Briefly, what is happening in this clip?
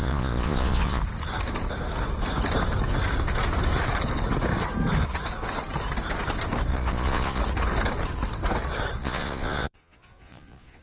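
Mountain bike descending a trail at race speed, heard through an action camera: continuous tyre and frame rattle with heavy wind buffeting on the microphone.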